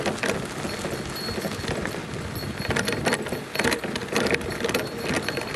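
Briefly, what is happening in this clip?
Metal Sacco dog cart rattling and jangling as it rolls over a sandy gravel road behind a pulling dog, with a constant clatter of small clicks and wheel crunch.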